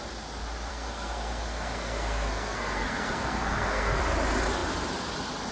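Road traffic: a car passing close by, a low rumble that swells, is loudest about four seconds in, and fades toward the end.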